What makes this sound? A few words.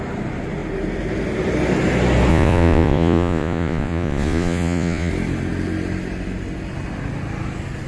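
engine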